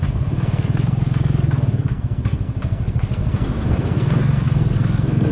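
Motorcycle engine running steadily while riding, with a rapid even firing pulse.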